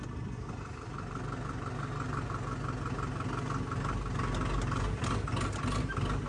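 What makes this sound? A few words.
engine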